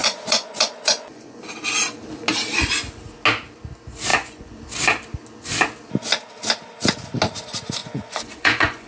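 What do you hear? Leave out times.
Chef's knife dicing an onion on a wooden cutting board.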